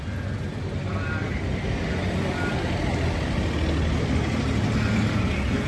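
Steady street traffic: the low rumble of vehicle engines running on the road, growing slightly louder, with faint voices in the background.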